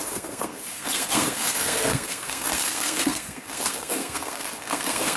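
Packing material and cardboard rustling and crinkling as a shipping box is unpacked by hand, with scattered small clicks and knocks.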